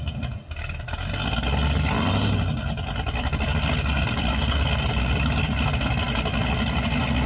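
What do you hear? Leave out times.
Twin carbureted Teague 800 V8 engines of a DCB F34 catamaran starting up.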